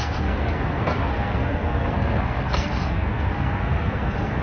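Razor blade scraping sticker residue off a car's front fender in a few short, scratchy strokes, over a steady low background rumble.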